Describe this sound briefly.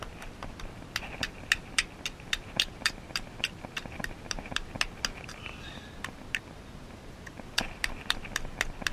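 A rock chopping at oyster clusters on a concrete piling, breaking the shells loose.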